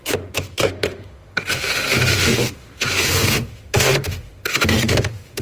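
Fingers scraping thick, powdery frost off the inside of a freezer: a quick run of short crunchy scratches, then four longer rasping strokes.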